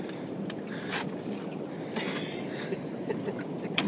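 Steady background noise aboard a small open fishing boat on the water, with a few faint knocks and a sharp click at the very end.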